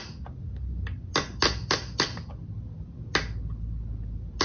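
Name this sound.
hammer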